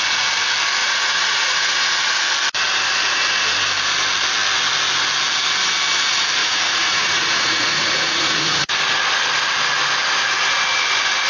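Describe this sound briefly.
A handheld electric mini drill runs at high speed with a steady whine while boring into a dried corn cob.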